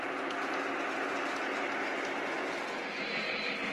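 Lionel O-gauge model train rolling on three-rail track: a steady rumble and hiss of wheels on rail, with a higher hiss coming in about three seconds in.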